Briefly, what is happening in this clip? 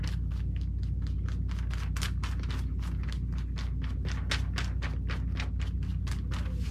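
Soft-bristle tint brush stroking hair colour onto hair laid over a backing sheet.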